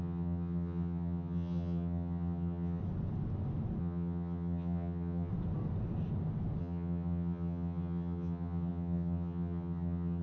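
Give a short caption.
Jet airliner cabin noise in flight: a loud, steady low drone of engines and rushing air. A few faint soft rustles are heard over it.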